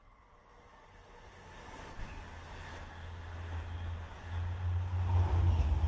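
Long Island Rail Road train approaching and passing at speed: a low rumble and rush of wheel noise that swells steadily and is loudest near the end, with a single sharp knock about two seconds in.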